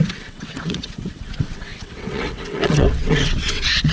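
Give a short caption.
Pug panting quickly and rhythmically as it walks.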